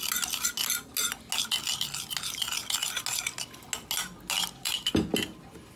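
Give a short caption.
Metal spoon stirring a liquid marinade with chopped garlic in a ceramic bowl: rapid, repeated clinks and scrapes of the spoon against the bowl.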